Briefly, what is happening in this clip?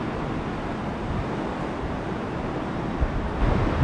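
Steady rushing, wind-like noise.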